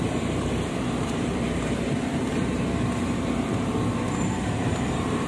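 Steady background hum and noise of an outdoor market, with no distinct events.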